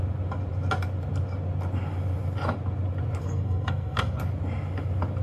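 A welding ground clamp being handled and clamped on, giving a few scattered sharp metallic clicks and knocks over a steady low hum.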